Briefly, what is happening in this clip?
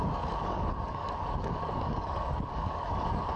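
Steady rushing wind buffeting the microphone of an action camera on a road bike moving at race speed, mixed with the road noise of the bike on asphalt.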